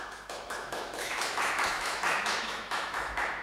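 Applause from a small audience, the separate hand claps clearly heard, dying away at the very end.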